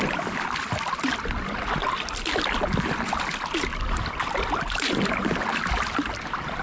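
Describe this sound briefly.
Kayak paddle strokes on calm water.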